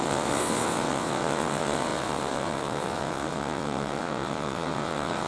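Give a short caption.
Steady rushing of surf and wind under the running engines of motorized wooden fishing boats.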